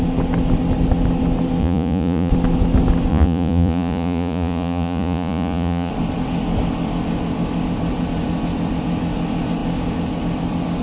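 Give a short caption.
Motorboat engine running steadily under way, a constant drone with water and hull noise, heard from inside the covered cabin.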